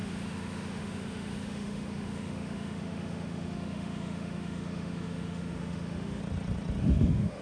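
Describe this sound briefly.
Mitsubishi Minicab U42T kei truck's small three-cylinder engine idling steadily.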